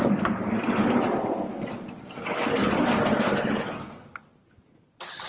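Sliding lecture-hall blackboard panels rumbling along their runners as they are pulled up and down, in two long pushes over about four seconds, followed by a brief scrape near the end.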